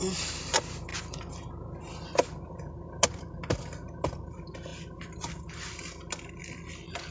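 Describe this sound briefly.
A Toyota car's engine running steadily at idle, a low hum heard from inside the cabin. Scattered sharp clicks and scrapes sound over it.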